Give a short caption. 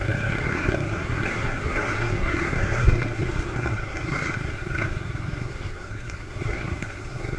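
Suzuki dirt bike engine running while riding a rough dirt trail, heard from a camera on the bike.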